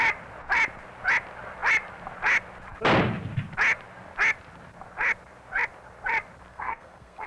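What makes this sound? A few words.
duck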